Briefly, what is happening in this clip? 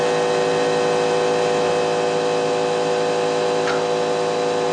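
CNC pen-plotting machine running with a steady, even hum of many tones, with a few faint ticks.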